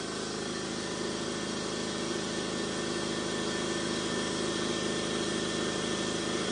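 Fortress 27-gallon 200 psi upright air compressor running steadily as it pumps up its tank, with pressure building toward its automatic cut-off.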